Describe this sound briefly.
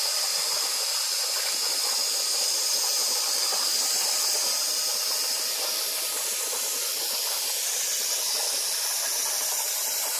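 Plasma torch of a DIY CNC plasma cutter cutting a metal plate.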